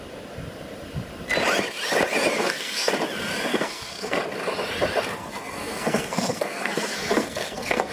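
Losi LMT radio-controlled monster trucks racing on dirt. It is quiet at first, then about a second and a half in the trucks launch off the start, their electric motors whining up and down in pitch. Scattered knocks come from the trucks hitting ramps and bumps.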